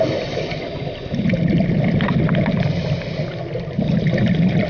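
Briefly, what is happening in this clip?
Scuba regulator breathing heard underwater.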